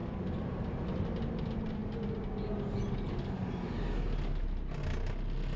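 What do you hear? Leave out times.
Volvo B7TL double-decker bus heard from the upper deck, its engine cooling fan making a high-pitched, hoover-like screech over the engine and road noise.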